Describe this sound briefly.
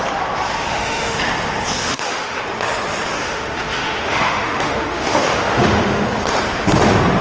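Ice hockey rink sounds: skates scraping and carving the ice under a dozen or so sharp, irregular knocks of sticks and pucks, each one echoing in the rink.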